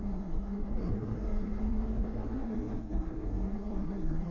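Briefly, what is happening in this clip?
Toyota Corolla Levin's 4A-GE twin-cam four-cylinder engine at full throttle, heard from inside the cabin: it revs up and drops in pitch at each of several gear changes, over a steady road rumble.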